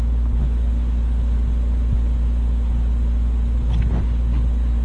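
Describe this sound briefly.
A steady low hum runs throughout. Over it come scattered light clicks and rattles of small hardware and tools being handled against a plastic ammo box.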